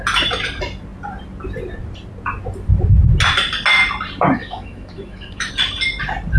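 A metal utensil clinking against a glass mixing bowl: several separate ringing clinks, loudest about three seconds in, with a dull low thud just before.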